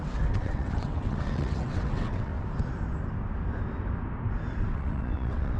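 Steady low rumble of wind on the microphone outdoors, with a few faint footsteps and light clicks on sandy rock.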